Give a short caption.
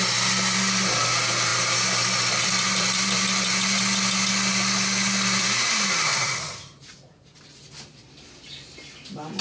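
Countertop blender with a glass jar running steadily, blending banana pancake batter.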